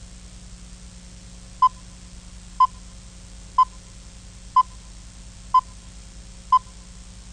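Countdown-leader beeps from an Adobe universal counting leader: six short beeps of the same pitch, one a second, then a seventh, higher-pitched beep near the end, over a faint steady low hum. The sound cuts off just after the last beep.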